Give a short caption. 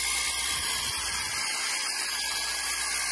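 Cordless brushless Hydroshot jet washer running with the trigger held on its wide 40 fan setting: a steady hiss of the water spray hitting the motorbike and wet path, over the low hum and high whine of the pump motor.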